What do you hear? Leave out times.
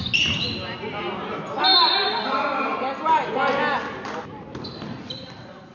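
Basketball game in an echoing gym: a ball bouncing on the hardwood floor in short sharp knocks, mixed with players' and onlookers' shouting and talk throughout.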